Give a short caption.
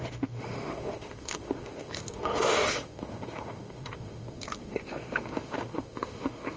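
A person chewing and eating with chopsticks, picked up close on a clip-on microphone: soft chewing and mouth sounds with many small clicks of chopsticks against plastic food containers.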